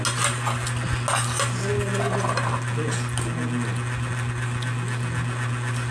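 Metal spoons clinking and scraping against a plate, with a few sharp clicks in the first second and a half and quieter scraping after.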